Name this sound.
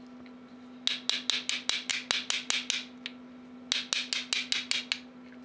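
hammer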